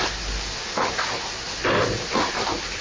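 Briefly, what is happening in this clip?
Fingers picking seeds and stem off chopped hot chili on a plastic cutting board: about a dozen short, scattered taps and scrapes against the board.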